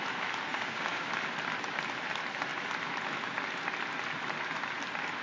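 Large crowd applauding steadily, a dense even patter of many hands clapping.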